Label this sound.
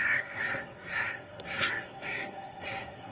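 crow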